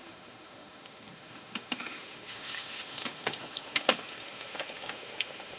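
Batter fritters deep-frying in a metal pan of hot oil: a sizzle with sharp crackling pops, loudest and busiest for a couple of seconds around the middle.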